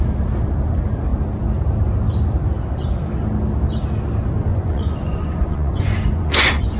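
Outdoor ambience: a steady low rumble with a few faint, short, high chirps, and a short harsh sound about six seconds in that is the loudest thing heard.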